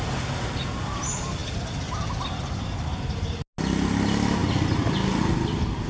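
Steady outdoor background rumble, like traffic or wind on the microphone, cut by a brief dropout about three and a half seconds in and a little louder after it.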